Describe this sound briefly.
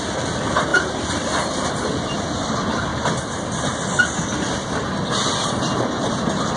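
Freight cars (boxcars, tank cars, covered hoppers) rolling past close by: a steady rumble of steel wheels on rail, with a few sharp clicks and clanks.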